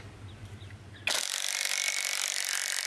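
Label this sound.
power tool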